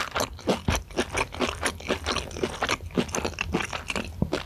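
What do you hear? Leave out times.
Close-miked crunching and chewing of deep-fried breaded chicken sticks fried until crisp: rapid crisp crunches throughout.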